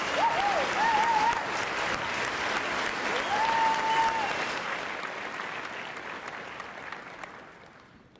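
Audience applauding, with a few short cheers. The applause fades out gradually over the last few seconds.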